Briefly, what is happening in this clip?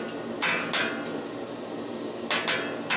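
Irregular sharp metallic knocks and clinks from the vanity light fixture and its mounting hardware being handled and fitted at the wall, about a dozen in all.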